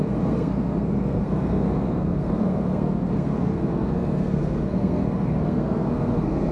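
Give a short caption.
Honda scooter ridden through city traffic: its small engine runs with road and wind noise as a steady low rumble.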